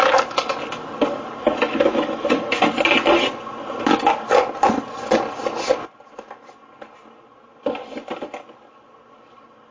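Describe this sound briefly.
Plastic bag of flour crinkling and rustling in bursts as it is squeezed and shaken over cubes of pork, over a steady hum.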